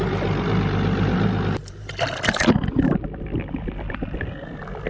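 A boat's engine running at a steady hum, then, about one and a half seconds in, water sloshing, splashing and gurgling close against a microphone held at the waterline.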